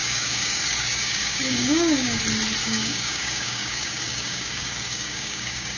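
Finely chopped onion, carrot, potato and broccoli sizzling in hot oil in a frying pan: a steady hiss. About one and a half seconds in, a short voiced 'ooh' rises and falls over it.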